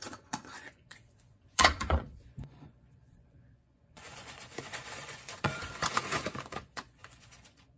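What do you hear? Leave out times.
Home food-prep sounds in several short takes. Stretches of steady hiss like running or poured water alternate with a wooden spoon scraping a saucy stir-fry out of a frying pan and sharp clinks of utensils on metal dishes and bowls.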